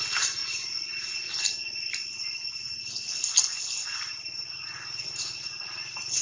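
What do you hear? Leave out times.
Steady high drone of insects in two even pitches, with a few short sharp ticks scattered through it.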